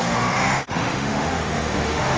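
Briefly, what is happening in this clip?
Off-road dirt bike engines revving hard and easing off over and over, the pitch rising and falling with the throttle, as several bikes come through in turn.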